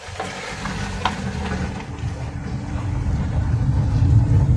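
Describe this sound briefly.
Car engine and tyre noise heard from inside the cabin.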